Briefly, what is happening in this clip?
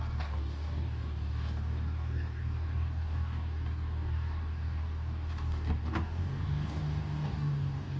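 Autocar ACX side-loader garbage truck's engine running steadily.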